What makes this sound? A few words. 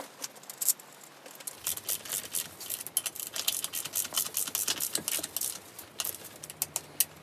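hand tools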